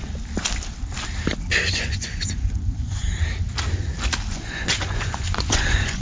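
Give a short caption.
A hiker's footsteps on a wet, muddy trail, an irregular run of soft sharp steps and splats, over a steady low rumble.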